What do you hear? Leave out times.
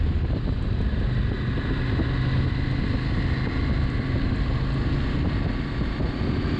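KTM 790 Adventure R's parallel-twin engine running while riding, under heavy wind noise on the microphone; the engine pitch rises and falls with the throttle.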